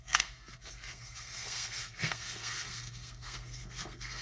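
Craft knife scraping along the taped seam of a polystyrene foam box, then a continuous scratchy rubbing of foam as hands work at the lid. A sharp tick sounds just after the start.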